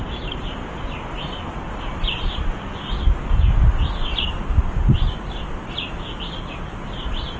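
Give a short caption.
Small garden birds giving short, high chirps in quick succession.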